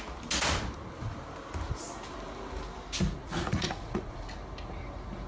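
A few scattered knocks and thumps from a phone being carried while walking over a hardwood floor, the loudest about half a second in and a cluster of three a little past the middle, over a low rumble of handling noise.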